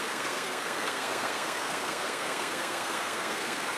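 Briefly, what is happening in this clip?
Rushing mountain water, a steady even rush.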